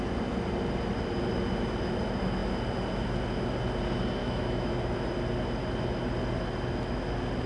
Montreal: Lachine Canal: Through the St. Catherine Lock - Lachine Canal: Through the St. Catherine Lock
This is a condensed piece that comes from a 25-minute recording of a ship passing through the St. Catherine lock of the St. Lawrence Seaway. These are the highlight sounds of the ship going from high to low water, recorded on May 15, 2003. The ships of the Seaway are larger than those in the former Lachine canal, but their movement through the lock is similar.